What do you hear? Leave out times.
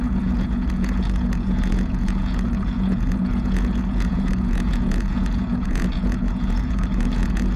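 Continuous riding noise of a bicycle in motion: a steady low rumble with many small rattles and clicks from the bike.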